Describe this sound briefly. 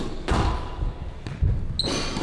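Squash rally on a glass court.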